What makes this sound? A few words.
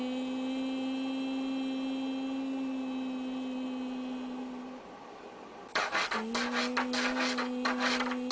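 humming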